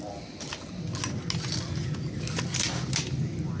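Handling noise of metal chainsaw cylinders being picked up and handled on a workbench: a few sharp, irregular clicks and light knocks.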